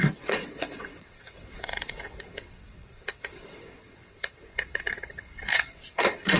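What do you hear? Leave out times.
Crafting handling noises at a wooden tabletop: soft rustling of fabric being pressed over a foam mattress block, with scattered light clicks and taps as a hot glue gun is handled and set down.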